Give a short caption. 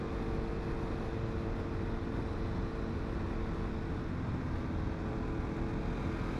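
Ducati 1198's V-twin engine running while the motorcycle is ridden.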